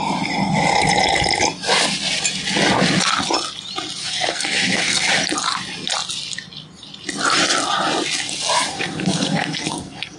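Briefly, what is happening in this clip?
Close-miked sips and swallows of tea from a mug, repeated in a string of separate drinking sounds.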